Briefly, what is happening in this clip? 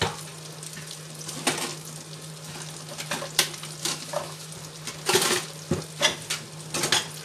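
Butter melting and sizzling softly in a frying pan, over a steady low hum. A few sharp knocks and clinks break in now and then.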